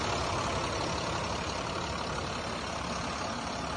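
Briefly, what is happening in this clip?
2008 International 7400 grapple truck's diesel engine idling steadily.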